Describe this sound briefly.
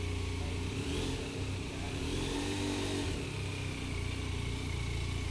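Benelli 502 TRK's 500 cc parallel-twin engine idling steadily.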